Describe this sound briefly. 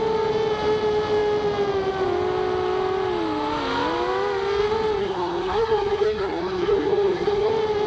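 Motors and propellers of a Walkera Rodeo racing quadcopter whining loudly in flight, picked up by its onboard camera.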